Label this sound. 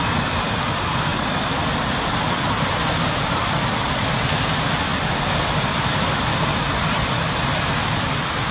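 car horn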